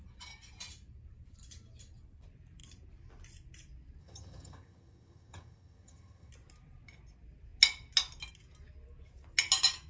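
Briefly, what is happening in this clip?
Forks and spoons clinking and scraping on china plates and serving bowls as people eat. Scattered light clinks.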